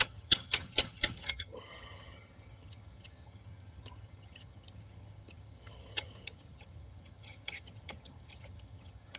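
A hammer tapping the end of a full-tang screwdriver about seven times in quick succession near the start, driving its sharpened tip into the axe eye to work out an old nail and wedge. Later come a few lighter scattered clicks of the screwdriver working against the axe head.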